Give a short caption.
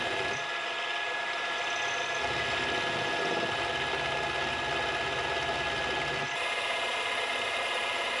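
Milling machine running steadily as an end mill plunges into a lathe top slide to spot flat bottoms for drilling.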